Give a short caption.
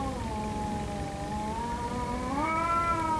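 A cat yowling at a rival in a standoff before a fight.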